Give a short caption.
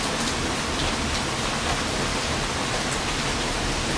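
Steady rain falling, with an occasional sharper drop ticking close by.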